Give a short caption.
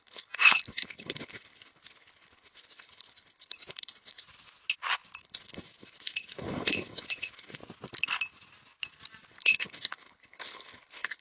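Sandpaper rubbing by hand on an aluminium alloy car wheel, wet-sanding it in short, irregular scratchy strokes with small clinks.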